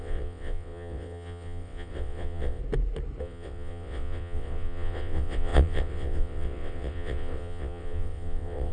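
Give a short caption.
Wind buffeting the microphone and choppy harbour water lapping and slapping against the hull of a moored boat.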